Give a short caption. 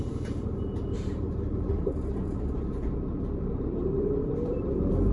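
Interior of a New Flyer D40LF diesel bus with a Cummins ISL engine and ZF Ecomat automatic transmission. The engine winds down and idles while the bus stands, with a brief click and hiss of air.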